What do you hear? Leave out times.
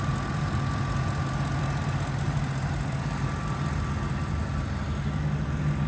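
2006 Lincoln Mark LT pickup's 5.4-litre V8 idling steadily under the open hood, a low hum with a thin steady whine above it.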